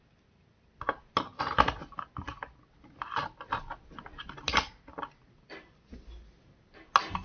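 Light plastic clicks and taps of a small toy figure and its parts being fitted into a small plastic display case, starting about half a second in and growing busier near the end.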